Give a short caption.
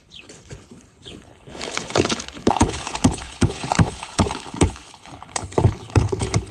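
A cleaver blade knocking and chipping into a hard baked clay crust on a wooden cutting board, the dried mud cracking and crumbling away in chunks. Irregular sharp knocks come in several flurries with short pauses between them.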